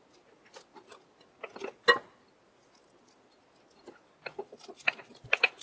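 Light taps, knocks and crunches as sliced onion, jalapeño and fish are packed into a glass jar and pressed down with fingers and a wooden stick. One sharper knock comes about two seconds in, and a quick run of taps near the end.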